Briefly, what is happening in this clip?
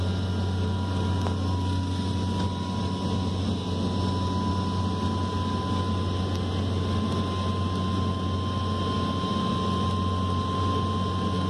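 Steady cabin drone of the Saab 340's twin turboprop engines.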